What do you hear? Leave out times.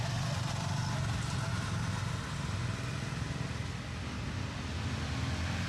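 Motor vehicle engines running close by, their low drone shifting in pitch a few times.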